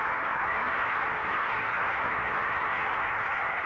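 Studio audience applauding steadily, heard on an old broadcast recording.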